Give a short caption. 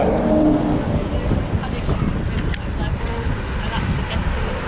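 Wind noise on a bicycle-mounted camera's microphone while riding, with cars passing on the road alongside. There are a few brief sharp rattles or clicks.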